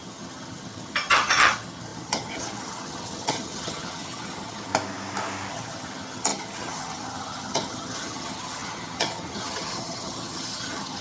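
A perforated metal spatula scraping and clacking against a kadai as a thick paneer and capsicum masala is stirred, about one knock every second or so, with a cluster of clatters about one and a half seconds in. Under it, the masala sizzles steadily as it fries.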